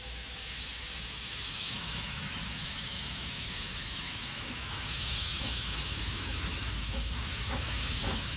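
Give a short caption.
Narrow-gauge steam locomotive letting off steam.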